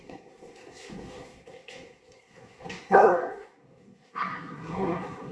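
Polish Hunting Dogs barking: one short, loud bark just before three seconds in, then a longer bark about a second later, over quieter scuffling of the playing puppies.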